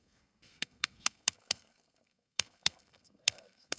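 A run of sharp, light taps: five in quick succession about a second in, then four more spaced out, the last just as a hand rests on the ballistic gel torso's shoulder.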